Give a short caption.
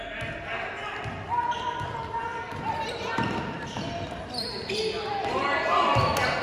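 A basketball bouncing on a hardwood gym floor during play, with indistinct shouting from players and spectators.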